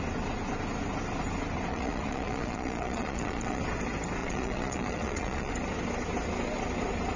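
Intercity bus's diesel engine idling steadily, left running so the bus doesn't get hot inside. A few faint ticks come in around the middle.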